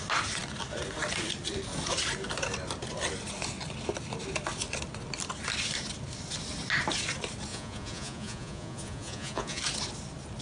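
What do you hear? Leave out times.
Cardstock being folded along its score lines and burnished flat: soft, scattered crinkles, creases and rubbing.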